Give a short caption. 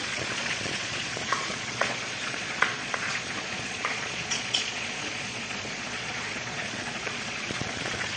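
Breaded chicken pieces deep-frying in hot oil: a steady sizzle with scattered sharp pops.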